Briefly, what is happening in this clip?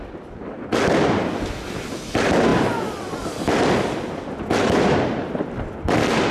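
Broekhoff Crown Collection 'Trail Blizzard' 16-shot firework cake with 20 mm tubes, firing.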